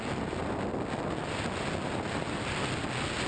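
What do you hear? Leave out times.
Steady wind rush on the camera's microphone as a BMW F 800 GS motorcycle rides along a gravel road, with the bike's running and tyre noise mixed in underneath.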